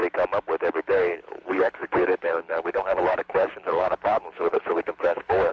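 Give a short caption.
A man speaking continuously over a narrow-band space-to-ground radio link, with a steady low hum beneath the voice.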